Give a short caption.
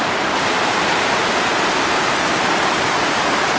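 Loud, steady rush of a white-water mountain river tumbling over boulders.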